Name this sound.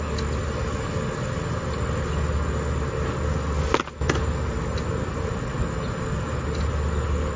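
catcher's mitt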